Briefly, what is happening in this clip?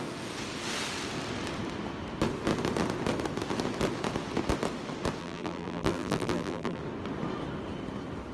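Aerial fireworks going off in a continuous rapid barrage of bangs and crackling.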